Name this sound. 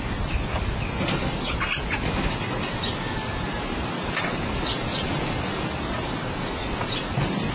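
parrot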